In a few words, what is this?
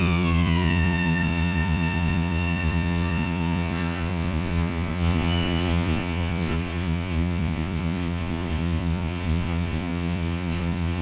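electric train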